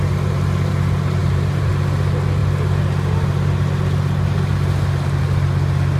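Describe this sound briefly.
Tow truck engine running steadily, a low even drone, as it powers the winch hauling a submerged car in by cable.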